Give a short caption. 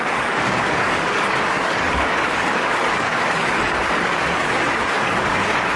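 Large concert-hall audience applauding: a dense, steady clapping that holds an even level throughout.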